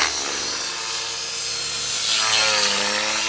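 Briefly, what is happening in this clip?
Align T-Rex 450 Pro electric RC helicopter in flight: its motor and rotors whine continuously, the pitch wavering up and down as it manoeuvres.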